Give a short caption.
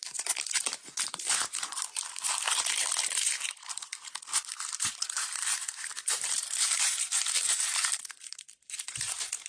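Plastic wrapper of a ball-shaped lollipop crinkling and tearing as it is peeled off by hand.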